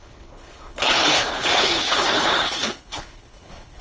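A person blowing a runny nose into a tissue: one hard blow of about two seconds, starting about a second in.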